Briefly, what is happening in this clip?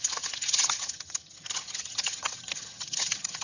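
A dry, compacted lump of sandy dirt being squeezed and crumbled by hand, with loose grains spilling as it breaks apart. It makes a continuous gritty crunching and crackling of many sharp little cracks, swelling and easing with each squeeze.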